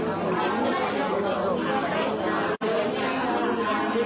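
Several people chatting at once in a room, a steady babble of overlapping voices, cut off for an instant about three-quarters of the way through.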